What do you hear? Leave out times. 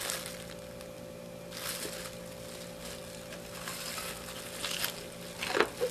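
Disposable plastic glove crinkling as a piece of fried chicken is handled.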